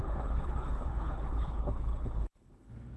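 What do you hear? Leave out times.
Dashcam audio from inside a moving car.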